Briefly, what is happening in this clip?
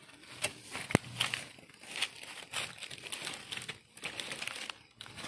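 A wooden digging stick prodding and scraping loose soil, with dry grass and leaf litter crackling and rustling, to free termite mushrooms from the ground. There are a few sharp clicks.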